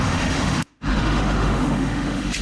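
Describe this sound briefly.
Steady traffic rumble from the road.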